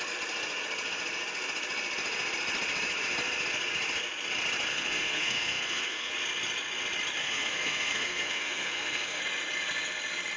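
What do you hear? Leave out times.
Lathe chisel cutting into a spinning oak blank on a wood lathe.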